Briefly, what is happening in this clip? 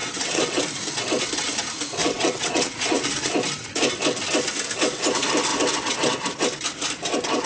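Coins being fed one after another into a fruit machine's coin slot, clinking and rattling through the coin mechanism in quick succession as the credit is topped up.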